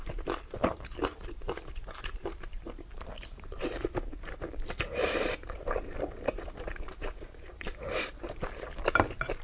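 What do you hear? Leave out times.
Close-miked eating sounds: a person chewing a mouthful of saucy rice and glass noodles, with a rapid run of wet smacks and clicks.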